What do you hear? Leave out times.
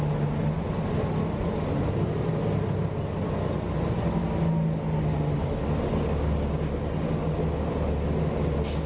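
Cummins L9 diesel engine of a New Flyer XD40 city bus running under way, heard from inside the cabin as a loud, steady hum.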